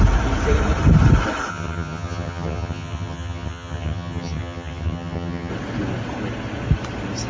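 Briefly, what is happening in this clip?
Outdoor background noise from a phone video.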